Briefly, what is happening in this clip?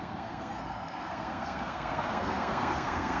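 Cars passing on a road.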